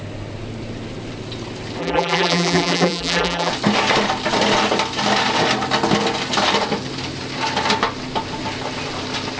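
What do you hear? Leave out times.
Diesel engine of a wheel loader working, with stones clattering and scraping as its bucket pushes rock.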